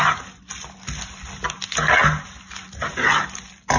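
Crisp romaine lettuce leaves being torn by hand and tossed in a wooden salad bowl with tongs: three short rustling, crunching bursts, the loudest in the middle, then a sharp knock near the end.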